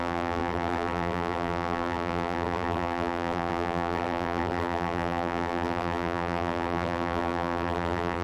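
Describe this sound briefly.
A Walker diesel railmotor under way, its engine running steadily with wheels rolling on the rails, heard from inside the cab.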